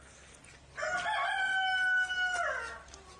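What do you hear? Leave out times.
Rooster crowing several times.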